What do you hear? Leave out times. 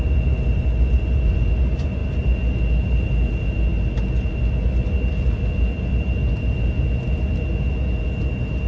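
Cabin noise of an Embraer 175 regional jet rolling out after touchdown.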